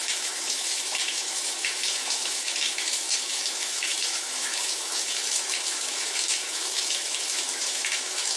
Shower sound recording
bath, drip, drizzle, deluge, bathroom, downpour, water-falling, running, faucet, shower-sound, shower, water